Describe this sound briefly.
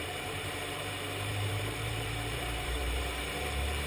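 Classic Mini's engine running on a rolling-road dynamometer.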